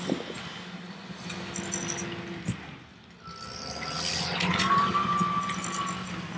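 Crawler bulldozer's diesel engine running steadily, swelling about halfway through with a high whine that fades out near the end. A couple of sharp knocks land on top, about half a second and nearly two and a half seconds in.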